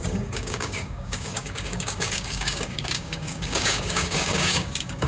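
Clear plastic packaging crinkling and rustling as new bed sheets are handled and pulled out of it, with the loudest crackling about three and a half seconds in.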